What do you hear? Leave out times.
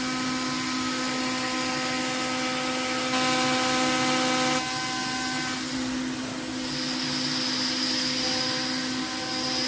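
CNC router spindle running steadily while a 6 mm chamfer tool cuts a 0.4 mm chamfer on a 6061 aluminium part, with the hiss of the mist coolant spray. Higher cutting tones come and go over the steady spindle tone as the tool works around the part.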